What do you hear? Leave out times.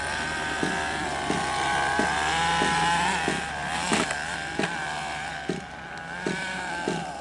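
Small engines of radio-controlled monster trucks running and revving up and down as the trucks drive over dirt.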